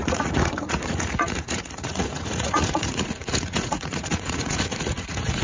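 Baby carrots poured from a plastic bag into a pot onto raw chicken pieces: a continuous clatter of small knocks with the plastic bag rustling, and a few sharper knocks along the way.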